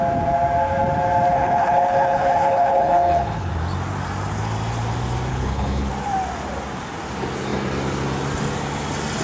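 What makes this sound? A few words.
steam locomotive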